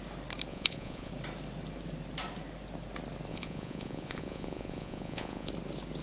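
A kitten purring steadily while it kneads and suckles at a dog's fur, with scattered small clicks and a sharper click about half a second in.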